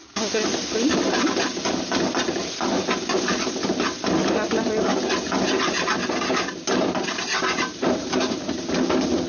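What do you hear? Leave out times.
Tomato-and-spice masala frying in oil in a pan, sizzling while a slotted metal spatula stirs and scrapes it, with many small clicks of the spatula against the pan.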